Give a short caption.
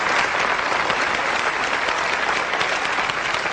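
Audience applauding steadily.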